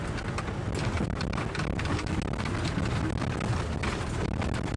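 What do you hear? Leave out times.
Off-road vehicle driving over a rough dirt track, heard from inside the cab: a steady engine and road rumble with many small rattles and knocks from the bumpy ground.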